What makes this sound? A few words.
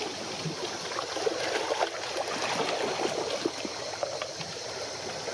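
waves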